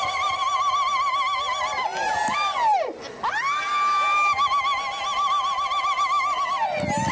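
Women ululating: high, trilled, wavering cries held for a couple of seconds at a time, with steep falling swoops about two and a half seconds in and again near the end.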